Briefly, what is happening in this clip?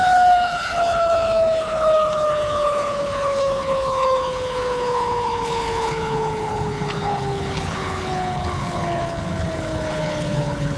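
Fire engine siren winding down: one long tone that falls slowly and steadily in pitch and fades gradually.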